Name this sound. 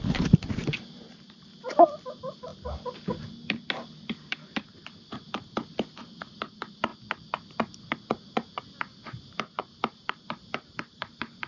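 chicken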